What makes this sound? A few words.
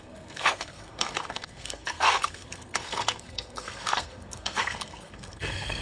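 water tap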